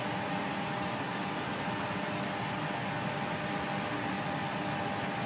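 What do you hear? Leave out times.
Steady hiss and hum of room ventilation or air conditioning, with a faint steady tone running through it and no distinct events.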